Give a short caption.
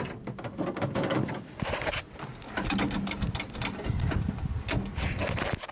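1961 Ford Ranchero's 170 straight-six, heard from the cab, being started.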